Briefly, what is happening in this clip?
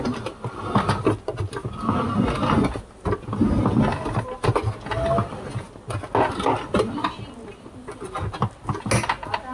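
Homemade cable steering for an outboard motor being worked by hand: a gaming steering wheel turning bicycle cables over pulleys as the outboard swings on its transom mount. Quiet, irregular clicking, knocking and rubbing of plastic and metal parts.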